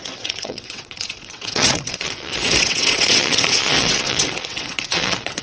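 Plastic packaging crinkling and rustling as it is handled, with a sharp click about two seconds in.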